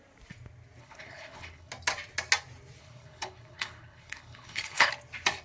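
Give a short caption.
A steel ladle clinking and scraping against a metal pot while stirring and scooping thick khees.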